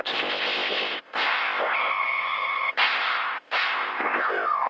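Marx Sound of Power battery-powered toy rifles playing their recorded battle sounds: long bursts of rapid machine-gun fire cut by brief gaps, with a steady high whine in the middle and a falling whistle near the end.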